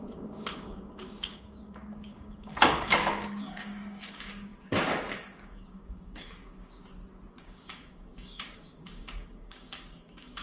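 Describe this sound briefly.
Scattered knocks, clicks and clanks of metal parts being handled on a tractor's front loader.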